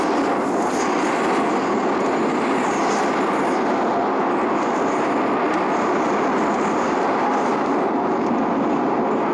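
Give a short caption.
Moscow Metro train running at speed on the Circle Line: a steady, loud, unbroken noise of wheels on rails and running gear, with no stops or announcements.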